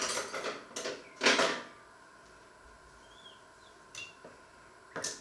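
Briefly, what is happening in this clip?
Dishes, pots and cutlery being handled.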